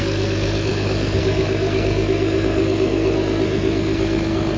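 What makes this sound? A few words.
car engine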